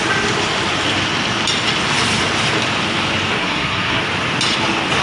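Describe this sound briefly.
Food frying and sizzling in a pan as it is stirred, with a few sharp clinks of the utensil against the pan.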